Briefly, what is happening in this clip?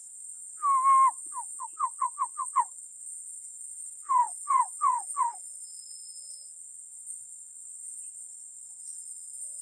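A bird calling in repeated short phrases of five to seven quick, falling notes.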